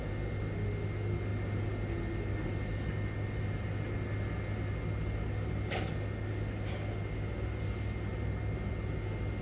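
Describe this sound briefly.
Steady low machinery hum inside a crane operator's cab as the crane hoists its container spreader, with a few faint clicks.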